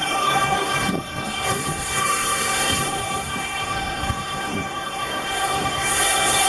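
Hurdy-gurdy droning as its wheel is cranked: several steady held tones sounding together, with a brief dip about half a second in.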